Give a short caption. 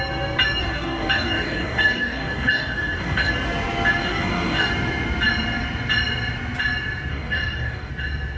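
Amtrak Siemens ACS-64 electric locomotive pulling out of a station.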